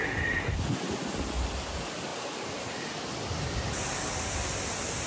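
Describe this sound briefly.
Steady rushing noise with no distinct tones.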